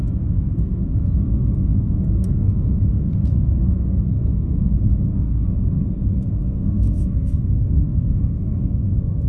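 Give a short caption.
Car driving at low speed, heard from inside the cabin: a steady low rumble of road and engine noise.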